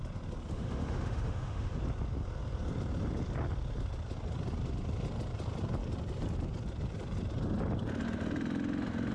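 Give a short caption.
KTM 250 EXC two-stroke enduro bike running on a trail, its engine revving up and down as the throttle is worked.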